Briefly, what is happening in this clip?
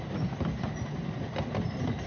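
Miniature railway train running by: a low rumble with many sharp, irregular clicks.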